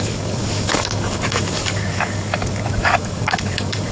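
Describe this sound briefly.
Small stones being set down and pressed onto a cardboard base, giving faint scattered clicks and clacks of stone on stone and stone on card, some in quick runs, over a low steady hum.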